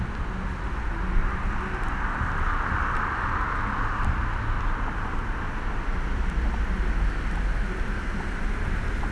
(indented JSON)
{
  "title": "Richartzstraße, Köln - midnight walk, ambience /w church bells",
  "date": "2020-09-30",
  "description": "Köln, Cologne, walking from the Dom cathedral to Breite Str. around midnight, church bells, cars, cyclists, homeless people, pedestrians, various sounds from ventilations, billboards etc.\n(Sony PCM D50, Primo EM172)",
  "latitude": "50.94",
  "longitude": "6.96",
  "altitude": "63",
  "timezone": "Europe/Berlin"
}